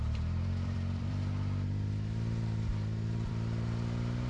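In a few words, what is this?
UTV engine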